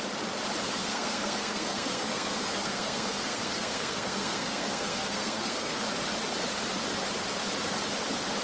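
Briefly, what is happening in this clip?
Small mountain stream cascading over rock, a steady, even rush of water.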